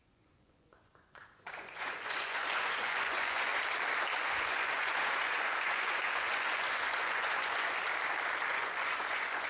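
Audience applauding in a hall: a few scattered claps, then full applause from about one and a half seconds in, holding steady and beginning to die down near the end.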